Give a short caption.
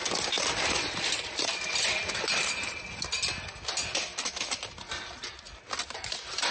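Steel armor and weapons clashing in a multi-fighter armored melee: many irregular, sharp metal knocks and clanks of axe and sword blows on helmets, plate and shields, along with armored bodies grappling against each other.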